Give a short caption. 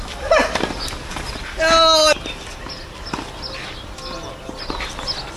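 Tennis played on a clay court: sharp strikes of racket on ball and ball bounces, scattered irregularly.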